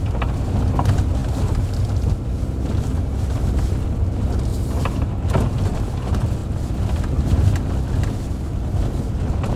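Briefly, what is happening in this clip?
Car driving up a snow-covered dirt track, heard from inside the cabin.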